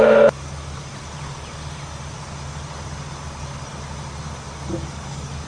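A loud, steady-pitched motor whine cuts off abruptly about half a second in. Faint outdoor background follows, with a low steady hum and one small click near the end.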